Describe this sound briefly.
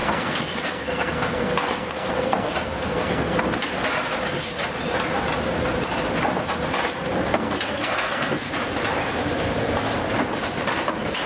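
Forging presses and dies striking and shaping red-hot steel barn cleaner chain links, with repeated metallic impacts over a loud, steady machine hum in the forge shop.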